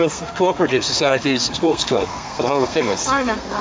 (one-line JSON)
{"title": "Efford Walk Two: Unity park - Unity park", "date": "2010-09-24 17:14:00", "latitude": "50.39", "longitude": "-4.11", "altitude": "99", "timezone": "Europe/London"}